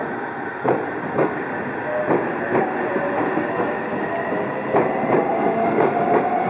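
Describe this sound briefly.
JR Central 313 series electric multiple unit pulling away from a station platform.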